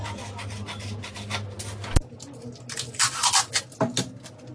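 Printed paper sewing-pattern sheets rustling and being cut with scissors: short scratchy strokes, busiest and loudest near the end, with one sharp click about two seconds in.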